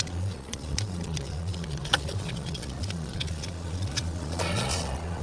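Small sharp clicks and scratches of hand work on a truck wheel hub flange as old hub gasket material is cleaned off, over a steady low hum.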